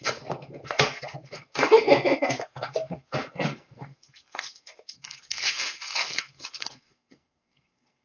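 Hockey card box and packs being handled, with crinkling and rustling. Around five and a half seconds in, a pack wrapper is torn open with a tearing rustle lasting about a second.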